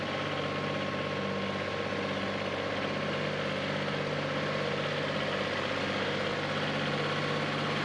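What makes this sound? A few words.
tractor engine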